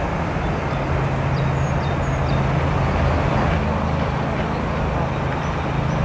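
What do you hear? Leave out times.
Outdoor city ambience: a steady low hum of distant traffic, with faint scattered bird chirps over it.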